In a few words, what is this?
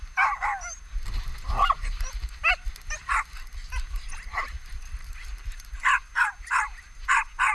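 dog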